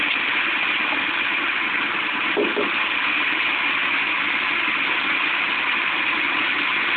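Steady hiss of falling rain, with two soft knocks close together about two and a half seconds in.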